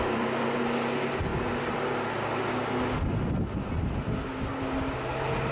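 Airbus A320neo airliner landing: steady jet engine whine over a low rumble. The high whine cuts off about three seconds in and gives way to a noisier rumble before the engine tones return.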